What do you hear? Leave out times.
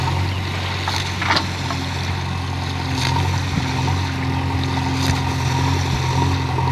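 JCB 3DX backhoe loader's diesel engine running steadily while the backhoe digs and swings soil, with a handful of short sharp knocks.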